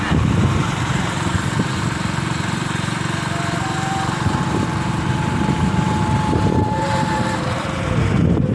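Small motorcycle engine running while riding along, heavily buffeted by wind rumbling on the microphone. A thin steady engine whine drops to a lower pitch about seven and a half seconds in.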